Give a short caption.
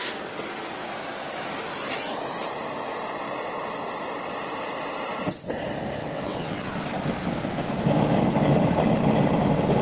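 Propane forge burner.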